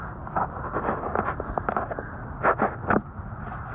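Handling noise as a focus lens is taken off a weapon-mounted infrared light: a run of small clicks and scrapes, with the loudest knocks near the end.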